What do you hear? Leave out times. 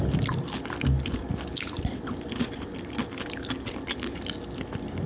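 Close-up eating sounds of sauce-coated fried chicken drumsticks: irregular biting, crunching of the fried coating and chewing, with many small crackles and smacks. A faint steady hum runs underneath.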